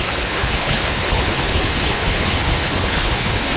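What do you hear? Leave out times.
Steady rain.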